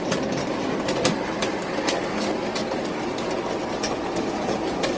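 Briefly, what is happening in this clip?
N gauge model trains running on track: a steady high-pitched motor whine with many fine clicks of wheels over rail joints.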